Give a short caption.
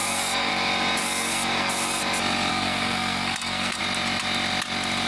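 A steady mechanical whine of many tones, broken by two hissing air blasts from a compressor blow gun driving a fidget spinner at high speed.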